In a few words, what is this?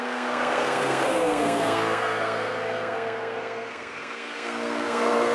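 car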